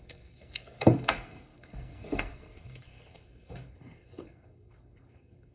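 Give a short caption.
Handling noise on a table: a few dull knocks and clunks as a plastic drink cup and other things are moved about.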